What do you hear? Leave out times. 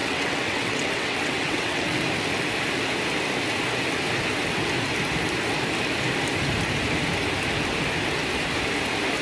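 Steady rain falling on grass and low leafy undergrowth: an even, unbroken hiss.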